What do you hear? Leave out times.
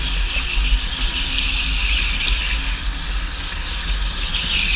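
Go-kart driven at speed, heard from onboard: a steady low rumble of wind and vibration.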